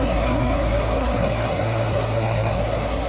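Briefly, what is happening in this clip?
JCB backhoe loader's diesel engine running steadily while the machine drives along spreading gravel with its front bucket.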